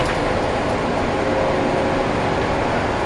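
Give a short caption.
Scania-engined Alexander Dennis Enviro 300 single-deck bus heard from inside the saloon while under way.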